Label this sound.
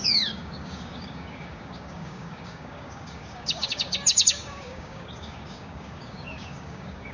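songbird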